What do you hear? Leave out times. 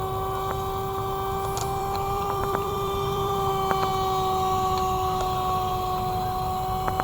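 RC Icon A5 model seaplane's electric motor and propeller whining steadily in flight, the pitch wavering slowly with throttle.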